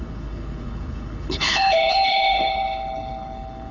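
Two-tone doorbell chime ringing a ding-dong, a higher note then a lower one, about one and a half seconds in, the notes ringing out and fading over about two seconds.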